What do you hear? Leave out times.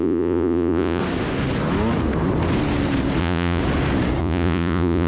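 Yamaha YZ250F's four-stroke single-cylinder engine under load as the bike is raced on a motocross track, the revs rising and falling with the throttle and gear changes.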